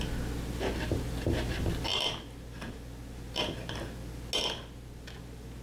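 Table knife and fork scraping and clinking against a dinner plate while cutting cooked steak, with three sharper clinks about one and a half, three, and four seconds in.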